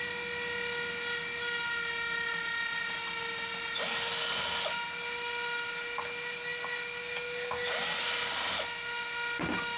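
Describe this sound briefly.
An electric motor running with a steady whine.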